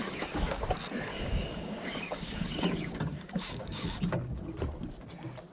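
Wind rushing over the microphone and sea and boat noise, with a spinning reel being cranked steadily as a big fish is reeled up.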